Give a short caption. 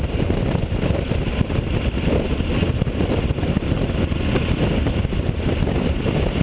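Yamaha XT1200Z Super Ténéré's parallel-twin engine running under way, picked up through an open-backed camera housing.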